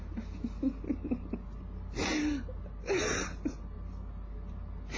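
A man laughing helplessly, with faint high squeaks at first, then three loud wheezing gasps for breath.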